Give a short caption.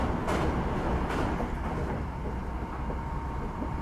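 Hankyu 9000 series electric train (Toshiba IGBT VVVF inverter) running at speed between stations, heard from inside the car: a steady rumble with a constant high whine.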